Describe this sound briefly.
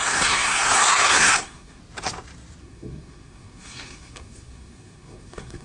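Freshly sharpened kitchen knife slicing through a sheet of paper, the usual test of a sharpened edge.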